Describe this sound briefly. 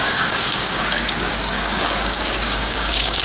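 Garden hose on a light spray showering water onto paver stones, a steady hiss of falling drops pattering on the wet surface. The water is wetting polymeric sand in the joints to set it.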